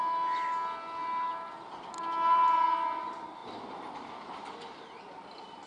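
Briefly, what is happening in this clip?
Electric locomotive's horn.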